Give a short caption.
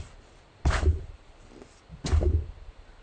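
Self-inflating sleeping mat being lifted and folded: rustling of its fabric with several dull thumps as it is pressed down with knees and body.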